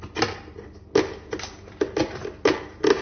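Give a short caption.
Large hollow plastic toy dump truck being handled, its dump bed worked up and down: scattered light taps.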